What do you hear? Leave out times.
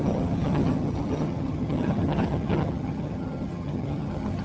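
Komatsu D85EX crawler dozer at work: its diesel engine runs under load while the steel tracks clank and rock and soil scrape and knock under the blade, with the effort swelling several times.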